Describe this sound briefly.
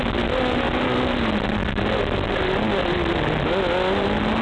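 Onboard sound of a Formula Student race car's engine running hard, its revs repeatedly climbing in short bursts and dropping back as the car accelerates and brakes between the cones of a slalom.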